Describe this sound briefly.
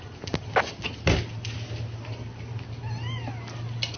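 A cat eating from a steel plate.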